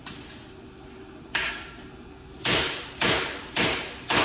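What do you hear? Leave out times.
Kitchen knife chopping on a cutting board.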